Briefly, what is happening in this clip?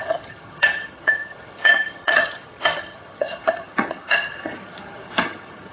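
A glass bowl and a wooden spoon knocking and clinking against a large glass jar as crushed black grapes are tipped and scraped into it. The knocks are many and short.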